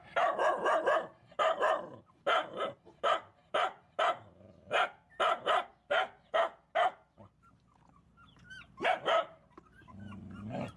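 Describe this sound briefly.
A dog barking repeatedly in quick runs of short barks, with two brief pauses in which fainter high whines are heard.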